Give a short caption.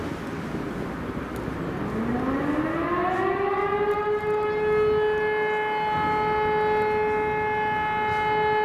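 Electric motor siren.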